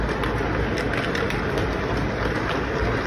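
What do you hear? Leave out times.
Model train running on its track.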